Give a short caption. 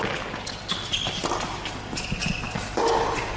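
Tennis rally on an indoor hard court: sharp racket strikes on the ball and ball bounces, irregularly spaced, with short high squeaks of shoes on the court and a player's brief grunts.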